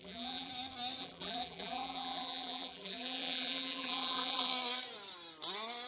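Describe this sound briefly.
1/5-scale FG monster truck's two-stroke petrol engine revving up and down again and again under throttle.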